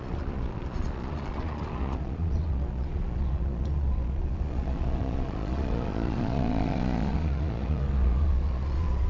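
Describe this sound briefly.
Road traffic heard from a moving bicycle: vehicle engines run close by over a steady low rumble.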